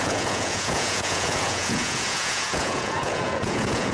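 Consumer fireworks going off: a dense, continuous crackle of bursting stars and sparks, with a few sharper pops standing out.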